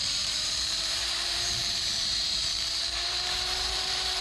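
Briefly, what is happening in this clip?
Small corded angle grinder switched on.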